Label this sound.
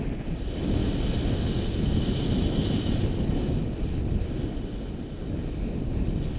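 wind noise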